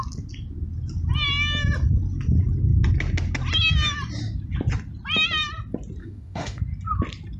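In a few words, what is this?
cat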